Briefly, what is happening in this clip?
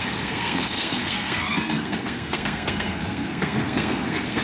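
Freight train passing close by.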